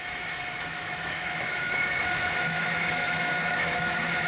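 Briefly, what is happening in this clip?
Pair of ÖBB class 1293 Siemens Vectron electric locomotives approaching with a loaded freight train.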